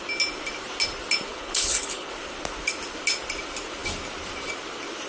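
A spoon clinking against the inside of a drinking glass of water as ghee is stirred into it: irregular light clinks, about two or three a second, each with a short glassy ring.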